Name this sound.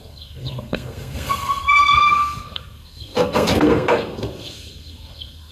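car door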